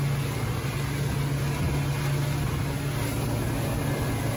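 Outboard motor driving a small fishing boat at speed, running steadily, with the rush of water and wind over the hull.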